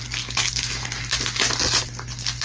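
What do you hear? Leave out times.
A brown paper mailer being slit with a box cutter and torn open by hand: a run of short, irregular paper rips and crinkles.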